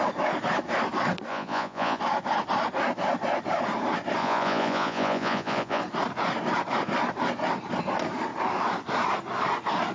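Cloth truck seat upholstery being scrubbed by hand in quick back-and-forth strokes, about three to four a second, working in a sprayed-on liquid air freshener. A sharp click about one and a half seconds in and a fainter one later.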